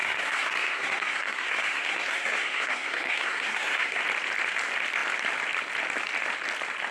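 Audience applauding: a steady round of many people clapping that thins out near the end.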